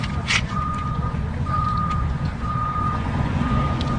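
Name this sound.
reversing alarm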